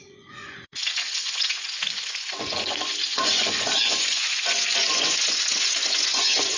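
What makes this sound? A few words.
frying onions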